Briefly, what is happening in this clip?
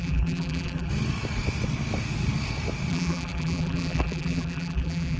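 A zero-turn riding mower's engine running steadily at an even speed.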